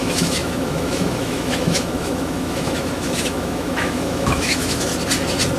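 Hands working floured dough on a plastic dumpling press on a countertop: a run of soft scratching and rubbing sounds, with a light knock about four and a half seconds in, over a steady low hum.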